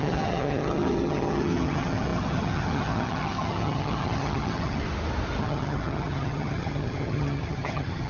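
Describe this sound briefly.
A motor vehicle passes close by over a steady hum of town traffic.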